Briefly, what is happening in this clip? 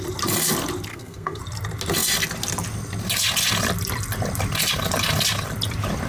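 Hot water running from a wall-mounted faucet into a utility sink and splashing over a hand held in the stream, in uneven surges.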